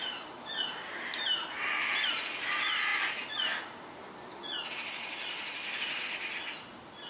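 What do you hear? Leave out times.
Many birds calling from a tree: quick series of short, high, falling chirps, broken by louder bursts of harsh, cawing chatter. These are the alarm calls of birds mobbing a cat in the branches.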